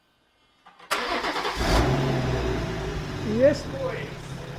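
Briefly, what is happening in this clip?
BMW M140i's B58 turbocharged straight-six starting for the first time after a turbo upgrade and a new base map.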